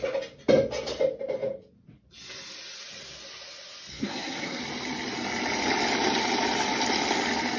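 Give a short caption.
Bosch front-loading washing machine filling.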